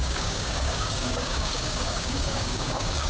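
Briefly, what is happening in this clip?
Beef pieces sizzling faintly on a hot charcoal grill grate, with a few light clicks as the meat is handled.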